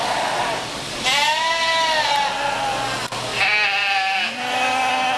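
Lambs bleating: two long, wavering bleats, the first about half a second in and the second a couple of seconds later.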